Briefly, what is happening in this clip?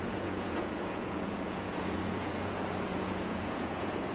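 Diesel engines of a Cat tracked hydraulic excavator and a Cat articulated dump truck running steadily while the excavator digs and loads the truck.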